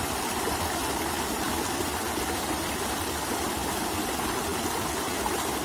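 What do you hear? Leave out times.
Shallow stream rushing over rocks in a small cascade: a steady, even rush of water.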